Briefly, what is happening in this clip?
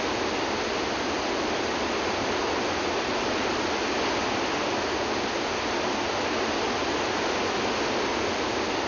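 Flood release pouring through the open spillway gates of a large dam, loud, steady rushing and churning of whitewater.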